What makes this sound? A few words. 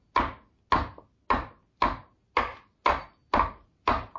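adze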